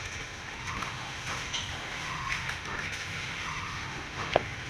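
Water trickling steadily down a sloping metal gutter into a wheelbarrow, with one sharp tap about four and a half seconds in.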